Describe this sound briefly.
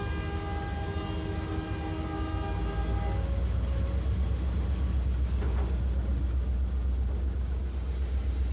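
Australian National DL-class diesel locomotive running past close by with a heavy low rumble that swells as it passes.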